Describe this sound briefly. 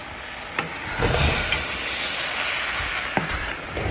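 Cooked jambalaya rice being stirred and fluffed in a pot with a utensil.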